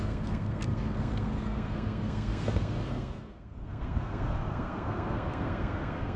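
Steady rumbling hiss of wind and sea swell on the shore, with a low steady hum in the first half that stops about three seconds in, where the sound dips briefly before carrying on.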